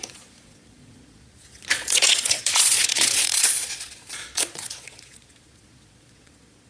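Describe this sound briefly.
Large glossy slime with glitter and small beads mixed in, squished and pressed by hand.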